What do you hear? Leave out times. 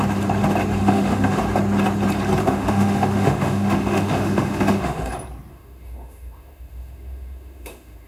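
Midea front-loading washing machine: water trickling in quietly during filling.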